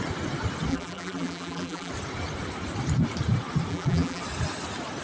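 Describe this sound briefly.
Surf washing in over the beach, a steady rush of breaking waves, with wind buffeting the microphone in irregular low thumps.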